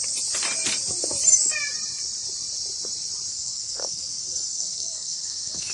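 Steady, high-pitched drone of insects chirring, with one brief louder call about a second in.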